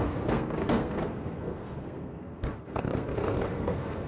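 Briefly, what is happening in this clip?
Rapid crackling and popping of small secondary explosions from a burning strike site, over a low rumble.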